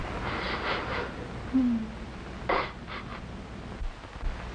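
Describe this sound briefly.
A woman crying into a handkerchief.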